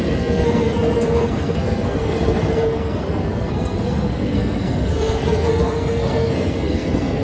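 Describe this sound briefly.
Freight train wagons rolling past at close range: a steady rumble and clatter of steel wheels on rail.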